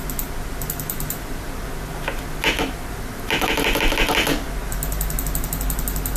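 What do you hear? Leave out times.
Steady fan noise from a mini-ITX PC whose RTX 4070 is held at full load by the Furmark GPU stress test.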